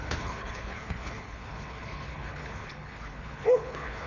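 Low steady background with a sharp click at the start, then a single short, pitched yelp-like call near the end.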